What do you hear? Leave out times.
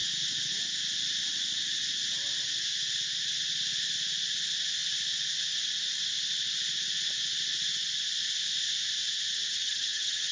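Steady insect chorus: an even, high-pitched buzzing drone that runs without a break.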